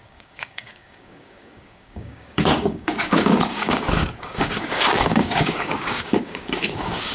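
Cardboard box packaging being handled and torn open. A few faint clicks, then from about two and a half seconds in, continuous rustling, crackling and tearing of cardboard and wrapping.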